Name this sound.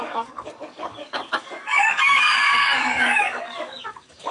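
rooster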